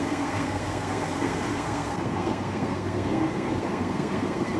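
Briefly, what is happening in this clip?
An egg omelette sizzles on a flat griddle pan while a metal spatula scrapes and knocks against the pan, with three sharp clinks.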